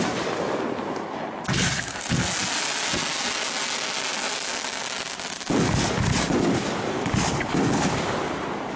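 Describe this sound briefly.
Aerial fireworks display: shells bursting in the sky with repeated loud bangs.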